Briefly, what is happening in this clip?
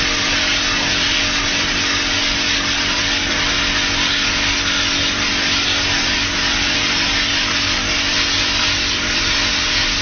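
Medklinn O3 Jetspray high-pressure cleaner running: a steady motor hum under the continuous hiss of its water jet hitting a tiled wall.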